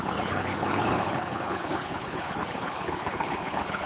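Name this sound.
motorboat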